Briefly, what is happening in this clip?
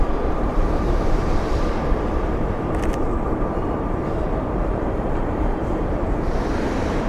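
Strong gusty wind buffeting an action camera's microphone.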